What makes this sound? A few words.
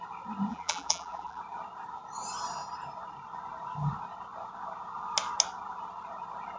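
computer mouse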